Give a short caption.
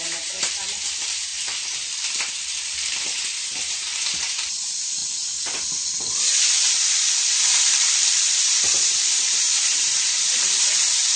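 Lamb ribs sizzling as they sear in hot oil in a frying pan, with scattered clicks of metal tongs turning the pieces.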